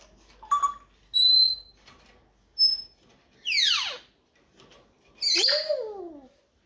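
African grey parrot giving a string of whistles and calls: a few short high notes and a steady high whistle, a long whistle sliding steeply down about three and a half seconds in, then a louder, harsher call with a bending pitch near the end.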